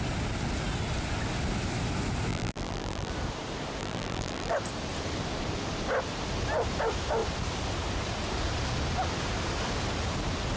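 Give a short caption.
Steady rush of ocean surf and wind on the microphone, with a few short, high dog yips.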